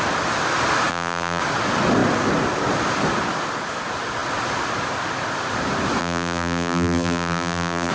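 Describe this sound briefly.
Heavy wind-driven rain pouring down steadily.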